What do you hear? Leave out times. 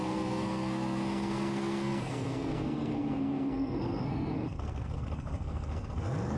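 Turbocharged LS V8 drag car revving up in several pulls, each with a turbo whistle that climbs with the revs and slides down when the throttle closes.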